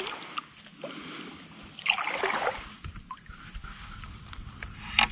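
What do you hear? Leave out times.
A kayak paddle dipping and stroking through calm water.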